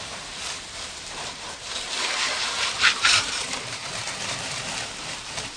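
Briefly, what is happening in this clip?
Water jetting from a garden hose spray nozzle, hissing and spattering against a car's bodywork and the wet concrete driveway.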